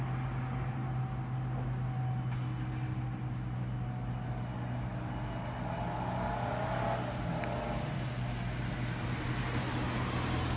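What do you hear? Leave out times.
Road traffic.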